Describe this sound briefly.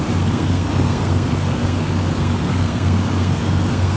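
Boat engine running steadily at speed, a low hum under the loud rush of the churning wake and wind behind the hull.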